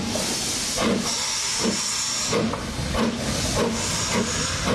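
BR Standard Class 4MT two-cylinder steam locomotive no. 75078 pulling away slowly, its exhaust beats chuffing at a slow, slightly quickening rhythm over a steady hiss of steam.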